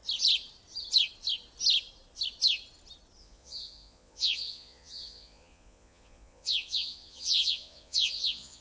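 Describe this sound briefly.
A flock of house sparrows chirping in quick runs of short chirps.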